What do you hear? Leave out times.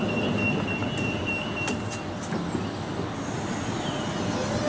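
Renfe series 447 electric multiple unit moving off along the platform, with a rumble of wheels and running gear.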